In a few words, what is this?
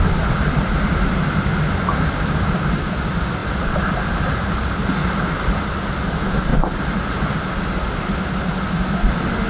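river rapids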